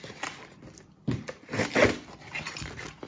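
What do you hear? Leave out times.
A cardboard shipping box being cut open and handled.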